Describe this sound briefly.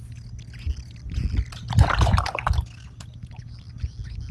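Outdoor ambience of birds chirping over a faint steady hum. Through it come intermittent rustles and clicks of hands and feet moving over dry leaf litter.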